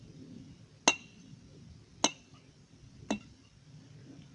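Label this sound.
glass bottle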